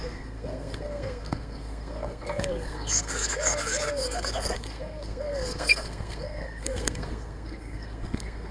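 A dove cooing: short low notes in pairs, repeating about every second and a half, with faint small-bird chirps behind it.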